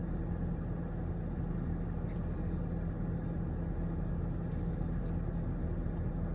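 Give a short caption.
Steady low hum and rumble of a running car, heard from inside the cabin, with a few faint light clicks.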